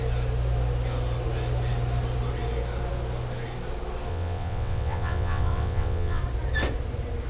Changhua Station, Taiwan - walking in the Station
walking in the Station, From the station hall to the platform
Changhua County, Taiwan, 19 January